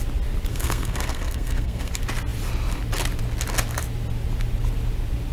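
Thin Bible pages being leafed through by hand: a string of soft paper rustles and flicks, one every second or so, over a low steady hum.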